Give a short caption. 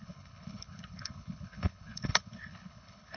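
Hot fire burning in a Weber kettle grill fitted with a KettlePizza insert, crackling with scattered sharp pops over a low steady rumble.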